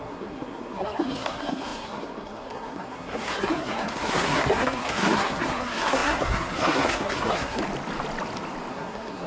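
Shallow stream water running, with a spell of splashing from about three and a half seconds in to about seven and a half seconds in.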